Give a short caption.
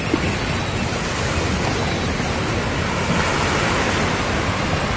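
Small waves washing onto a rocky shore: a steady rush of surf with some wind.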